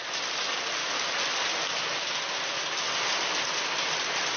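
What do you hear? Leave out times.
Thunderstorm at night.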